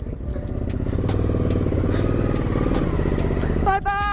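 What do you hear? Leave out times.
Suzuki V-Strom's V-twin engine running at low speed as the loaded two-up bike rides slowly off.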